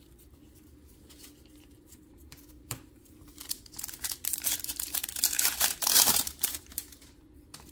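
Foil wrapper of a 2023 Panini Prizm football blaster pack being torn open and crinkled by hand, crackling in quick bursts for a few seconds, loudest a little past the middle. There is a single sharp click about two and a half seconds in, and a faint steady hum underneath.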